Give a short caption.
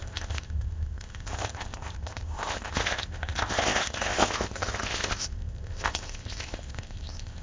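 Irregular crackling, scraping and rustling of a camera being handled inside a drainage pipe, rubbing against the pipe wall and dry leaves, with many sharp clicks over a low steady hum.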